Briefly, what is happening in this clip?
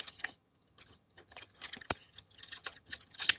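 Crinkly snack wrapper of a chocolate-coated wafer bar being torn open and unwrapped by hand. The rustling and crackling come in spells with short pauses.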